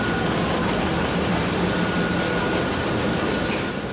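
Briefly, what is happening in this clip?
Tire strip-cutting machine running steadily, its shaft spinning a stack of rubber tire rings against the cutter: a loud, even mechanical clatter with a thin high whine and scattered clicks.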